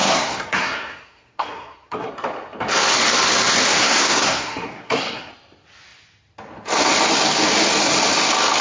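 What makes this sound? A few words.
electric ratchet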